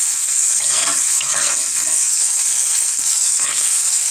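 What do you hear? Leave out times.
Wagyu steak frying in butter in a cast-iron skillet: a steady sizzle, with repeated short clinks and scrapes of a metal spoon against the pan as the hot butter is basted over the meat.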